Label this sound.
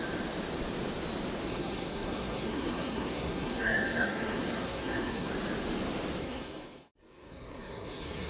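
bird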